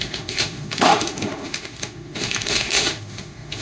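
Small clicks and rustles of hands handling small parts, fetching a 7mm motor screw. There is one sharper click about a second in and a few quicker clicks near the end.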